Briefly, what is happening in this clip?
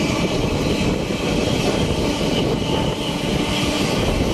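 ICF passenger coaches of an Indian express train rolling on the rails, heard from an open coach window as the train pulls out: a steady rumble of wheels on rail.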